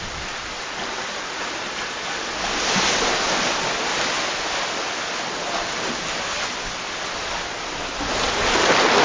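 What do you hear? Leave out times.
Sea surf washing against a rocky shore, rising and falling in surges.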